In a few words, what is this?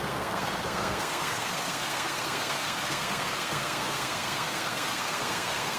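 water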